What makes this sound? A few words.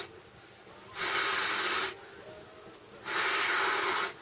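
breath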